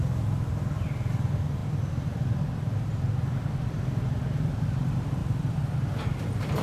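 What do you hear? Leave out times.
A steady low mechanical hum, like a motor running, throughout.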